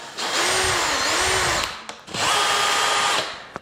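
Cordless drill running a hole saw through plasterboard to cut a switch-box hole, in two bursts of about a second and a half and a second. The motor's whine wavers in pitch during the first burst and holds steadier in the second.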